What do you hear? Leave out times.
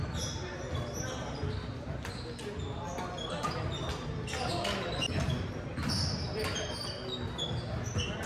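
Badminton rally: sharp racket strikes on the shuttlecock at irregular intervals, many short high sneaker squeaks on the hardwood court, and footfalls, echoing in a large hall.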